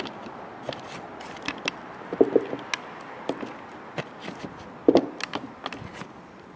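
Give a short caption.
Handling noise from a camera being positioned and steadied: irregular light clicks, taps and knocks, with a few brief rubbing sounds.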